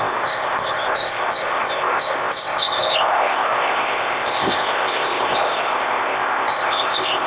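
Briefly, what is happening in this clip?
Small birds chirping and singing in repeated short phrases over a steady background hiss.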